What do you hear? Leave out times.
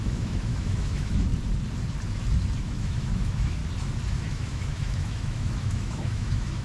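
Thunderstorm: steady rain with nearly constant rolling thunder.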